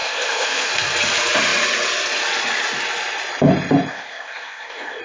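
Sautéed onions and tomatoes sizzling in a pressure-cooker pan, the sizzle dying away as the ground rice batter is poured over them. Two quick knocks a little past halfway.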